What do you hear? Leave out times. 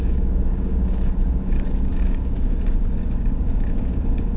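Two-wheel-drive van driving on a snow-covered road: a loud, steady low rumble of engine and tyres with a constant engine hum.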